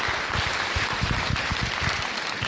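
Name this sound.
applause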